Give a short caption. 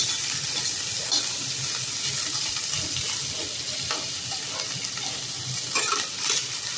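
Boiled rice frying in oil in a kadai while a metal slotted spatula stirs and tosses it, clicking and scraping against the pan at irregular intervals.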